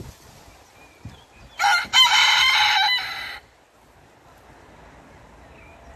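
Barnevelder rooster crowing once, a single cock-a-doodle-doo lasting just under two seconds that begins about one and a half seconds in. A few low thumps come right at the start.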